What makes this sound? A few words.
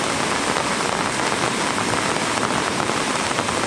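river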